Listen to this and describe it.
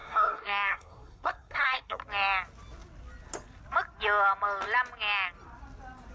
Speech > Solo speech
Woman sell fruit say 'Hồng 10 ngàn, huýt 20 ngàn, mít dừa 15 ngàn, chôm chôm 30 ngàn, xoài Thái 20 ngàn đây'. Record use iPhone 7 Plus smart phone 2025.12.31 08:11
business, female, fruit, sell, viet, voice, woman